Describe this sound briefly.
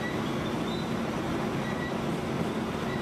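R46 subway car running at speed, heard from inside the car: a steady rumble of wheels on rail with short, high wheel squeals scattered throughout.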